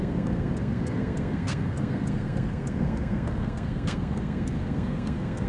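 Several motorcycle engines running at a steady pace with wind and road rush, heard from a motorcycle riding in the middle of a dense pack of motorbikes.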